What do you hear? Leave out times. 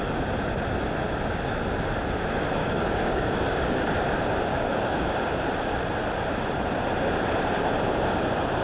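Baltic Sea waves breaking on a sandy beach.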